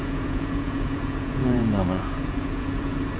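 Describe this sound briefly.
John Deere 6155M tractor's six-cylinder diesel idling steadily, heard from inside the cab.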